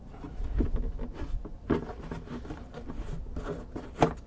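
Red plastic gas can cap being twisted on the can's threads: irregular rubbing and scraping with scattered clicks of plastic on plastic.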